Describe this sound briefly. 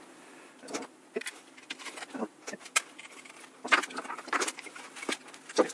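Irregular light clicks and taps of small metal hardware being handled: threaded hex spacers and screws fitted to an amplifier kit's circuit board.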